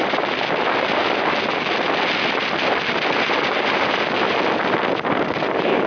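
Wind buffeting the microphone, mixed with water rushing past the hull of a catamaran under sail at speed.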